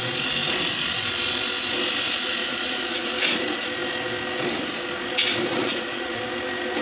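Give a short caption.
Pillar drill press motor running steadily while its bit cuts into a steel flat bar.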